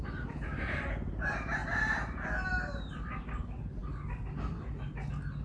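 A rooster crowing once, starting about half a second in and lasting around two seconds, over a steady low hum.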